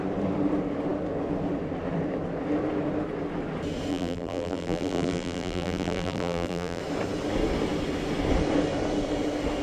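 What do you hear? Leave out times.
Mountain bike riding along a dirt singletrack trail: a continuous rumble and rattle of tyres and bike over the ground.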